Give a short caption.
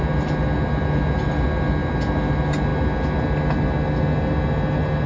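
Steady cabin noise of an Airbus A320 in its climb: engine drone and rushing airflow.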